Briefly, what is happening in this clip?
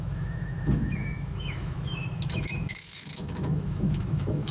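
Hand socket ratchet clicking in repeated strokes as it turns a lug nut to pull an oversized-knurl wheel stud into its press-fit hole in the hub.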